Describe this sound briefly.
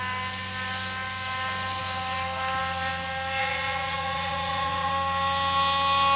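MVVS model-aircraft engine on an RC Messerschmitt Bf 109 running at high throttle with a steady, high propeller whine.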